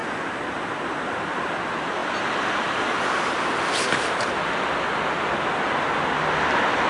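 Container freight train hauled by a DB Class 482 (Bombardier TRAXX) electric locomotive approaching, a steady rolling noise of wheels on rails growing gradually louder as it nears.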